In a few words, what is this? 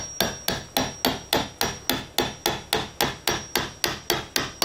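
hammer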